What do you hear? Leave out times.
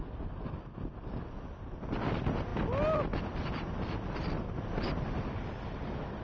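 Wind buffeting the microphone throughout.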